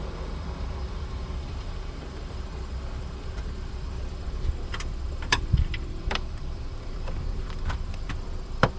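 Scattered sharp clicks and knocks from hands handling car door and cabin parts, starting about halfway in, over a steady low rumble.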